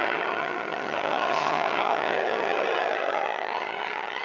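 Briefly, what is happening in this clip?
Hockey game in an ice arena: many spectators talking and calling out, with sharp cracks of sticks on the puck and the puck hitting the boards, echoing in the rink.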